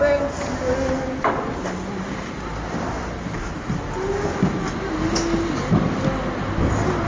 Asola MN, Italy - closing of the open air market square
the sellers are closing the market, packing up their moving booths and putting goods into their vans before leaving. some are sellings last vegetables, some others talking each other before going home
24 October 2012, 14:30